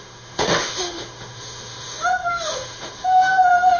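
A baby's hand slaps the leather furniture once, sharply, about half a second in. Then the baby vocalizes twice: a short call that drops in pitch, and a longer steady, held call near the end.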